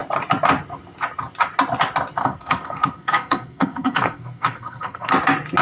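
Rapid, irregular plastic clicking from an Epson L120 printer's gear train as its white gear is turned by hand to move the print head carriage.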